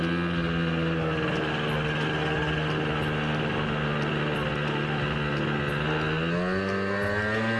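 Yamaha Jog ZR Evolution scooter's 50 cc two-stroke 3WF engine running under way at a steady speed, its pitch climbing over the last second or two as the rider opens the throttle and it accelerates.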